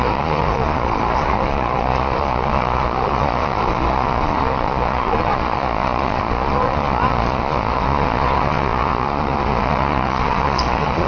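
Steady babble of many overlapping voices at a distance, with no single voice clear enough to make out.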